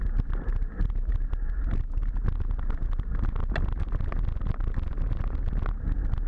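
Mountain bike rolling fast down a rough, rocky dirt descent: a continuous irregular rattle and clatter of the bike and its handlebar-mounted camera jolting over stones, with wind buffeting the microphone as a steady low rumble.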